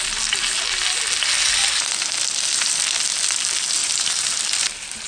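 Paneer tikka skewers sizzling in oil on a hot tawa: a steady hiss with small crackles and pops. The sizzle drops suddenly quieter near the end.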